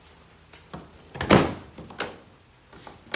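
Bonafide kayak seat being set back into the plastic hull of an SS127 sit-on-top kayak, its frame knocking and thunking against the hull several times, the loudest thunk about a second in.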